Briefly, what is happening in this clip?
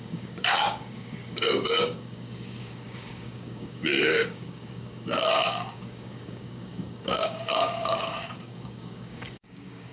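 A man burping over and over: about a dozen short belches at uneven intervals, some coming in quick twos and threes.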